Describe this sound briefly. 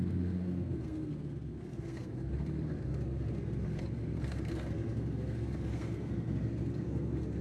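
Scania K420 coach's rear-mounted six-cylinder diesel engine running steadily under way.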